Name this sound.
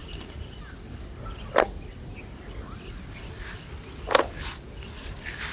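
goat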